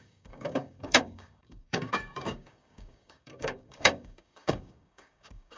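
Doors and hatches on a 4WD ute's canopy and cab being swung shut, a run of sharp thunks and latch clicks, several close together.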